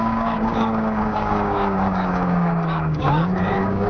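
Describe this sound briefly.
Peugeot 106 Rallye rally car's engine at high revs, heard from inside the cabin, its pitch falling and climbing again several times.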